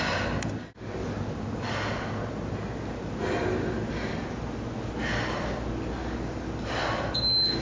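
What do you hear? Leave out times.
Heavy, rhythmic breathing of a woman exercising hard.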